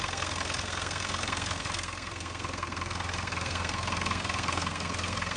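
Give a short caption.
Nuffield 10/60 tractor's BMC diesel engine running steadily, freshly overhauled.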